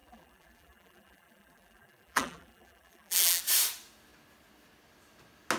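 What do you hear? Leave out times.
Steam wand of an Iberital L'Anna two-group espresso machine steaming milk in a jug.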